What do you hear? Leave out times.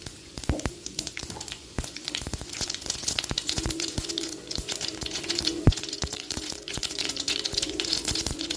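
Oil sizzling and crackling in a non-stick pan as a heap of small white grains fries in it.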